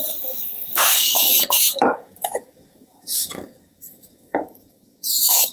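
Aerosol can of insulating spray hissing in several short bursts as it coats a circuit board. The loudest burst comes about half a second in. A whistling tone is heard at the start, and a falling whistle with the last burst near the end.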